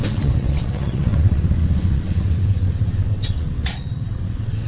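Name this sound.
rumble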